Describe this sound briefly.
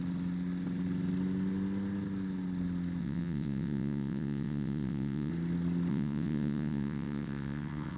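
Rotax 582 two-stroke twin engine of a Spectrum Beaver RX 550 ultralight running at low taxi power, turning its two-blade propeller. The pitch holds steady.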